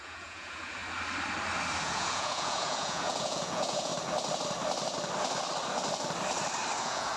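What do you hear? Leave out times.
CrossCountry passenger train running through the station at speed.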